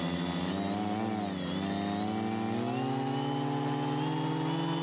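A V-tail FPV multirotor's electric motors and propellers running with a steady hum; the pitch dips briefly about a second in, then slowly creeps upward.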